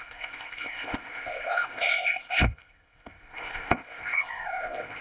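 Water splashing and sloshing in an inflatable pool as children play, with a few sharp slaps of water. A child's loud high-pitched squeal comes a little over one and a half seconds in, and there are further brief shouts.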